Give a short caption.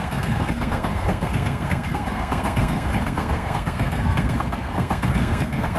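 Passing train's wheels rumbling and knocking on the rails in a steady, unbroken clatter.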